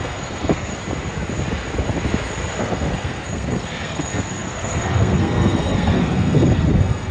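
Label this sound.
airplane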